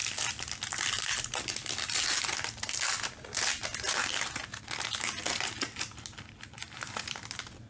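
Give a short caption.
Foil pack of trading cards being torn open and crinkled by hand, with scattered rustles and clicks of cards and plastic sleeves being handled.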